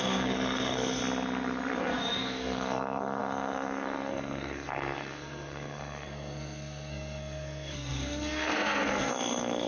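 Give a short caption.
Electric radio-controlled helicopter (a 700E) in flight. A high whine from the motor and gears sits over the rotor drone, and the pitch and loudness rise and fall again and again as it swoops and makes passes.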